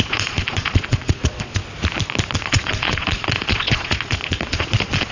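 A barber's palms, pressed together, chopping rapidly on a lathered scalp during a head massage: a fast, steady run of sharp taps.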